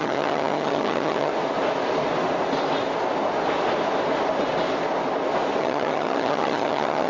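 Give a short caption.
Tobu 5700 series electric train with nose-suspended traction motors running at speed over a steel truss bridge: a steady rolling rumble of wheels on rail with a constant hum beneath it.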